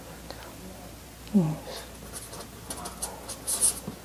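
A pen scratching on paper in a quick run of short strokes through the second half, the strokes growing louder near the end. A woman's brief low "hmm" about one and a half seconds in is the loudest sound.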